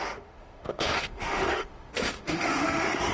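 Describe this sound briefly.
Sea lion pup calling repeatedly.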